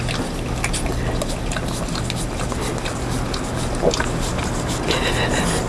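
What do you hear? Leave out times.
Boston terrier licking yogurt out of a plastic cup held out to it: irregular wet licks and small clicks of tongue and muzzle against the cup.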